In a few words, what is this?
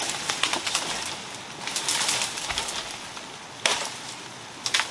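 machete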